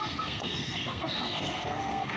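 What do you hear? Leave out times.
Chickens clucking faintly now and then, with a few light taps.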